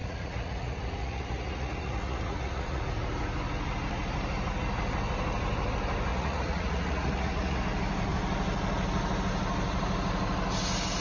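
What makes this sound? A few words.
truck engine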